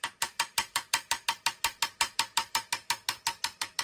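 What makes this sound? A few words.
chipping hammer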